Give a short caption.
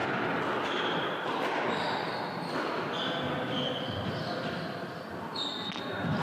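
Squash rally in a reverberant court.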